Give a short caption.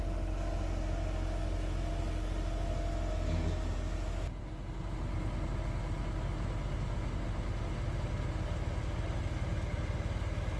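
Diesel engines of heavy earthmoving machines running steadily, a low, even engine drone. It starts as a Hamm 3410 single-drum road roller.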